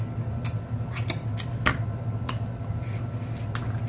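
Snow crab leg shells cracking and clicking as they are broken open and picked apart by hand: a series of sharp, irregular cracks, the loudest about two seconds in, over a steady low hum.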